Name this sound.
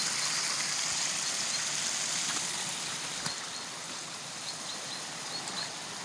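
river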